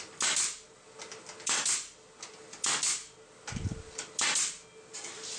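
Pneumatic air stapler firing one-inch staples into the wooden bottom bars of beehive frames held in a jig: about four sharp shots, roughly one every second and a quarter. There is a dull knock just before the last shot.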